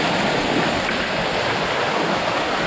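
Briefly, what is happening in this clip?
Steady rushing of a rocky mountain stream: an even wash of water noise with no rhythm or tones.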